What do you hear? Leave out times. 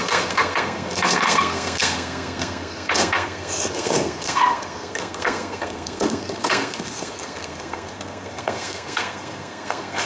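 Utility knife slicing through cardboard in a run of short, irregular scraping strokes, some louder and sharper than others.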